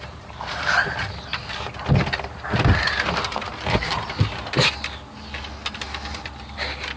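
Light taps and clicks on weathered wooden porch boards as small dogs' paws move over the deck, with a few heavier thumps, the loudest about four and a half seconds in.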